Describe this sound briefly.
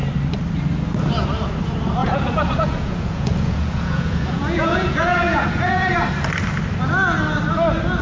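Outdoor football kickabout: players' distant shouts and calls, with a few sharp thuds of the ball being kicked, over a steady low hum.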